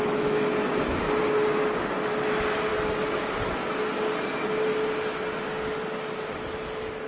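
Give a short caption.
Jet airliner engines running loud, a steady rushing noise with a constant whine through it, slowly fading away.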